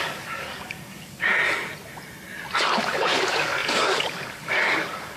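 Swimmers taking a series of sharp breaths and gasps, about five short bursts, with faint water sounds around them.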